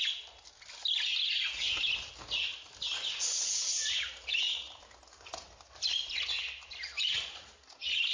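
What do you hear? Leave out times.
A flock of budgerigars chattering and chirping nonstop, many birds calling over one another in quick, high warbles and squawks.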